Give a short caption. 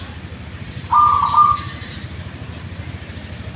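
Caged zebra doves (perkutut) calling.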